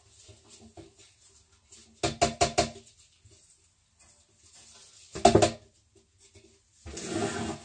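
A quick run of about five sharp knocks, a single louder thump near the middle, then a rubbing, scraping noise near the end, over faint scattered ticks.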